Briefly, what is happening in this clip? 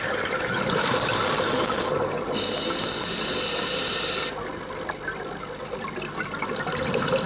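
Scuba diver breathing underwater through a regulator. Short hissing inhales through the demand valve alternate with gurgling rushes of exhaled bubbles, in a steady rhythm of several breaths.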